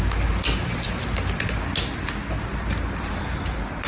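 Small screwdriver turning a screw in a metal lamp-arm hub: scattered light metallic clicks and ticks, three of them sharper and louder, over a steady low hum.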